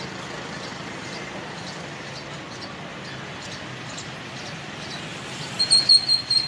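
Steady drone of a helicopter flying overhead. Near the end comes a loud, high-pitched whistling note, pulsed several times over about a second.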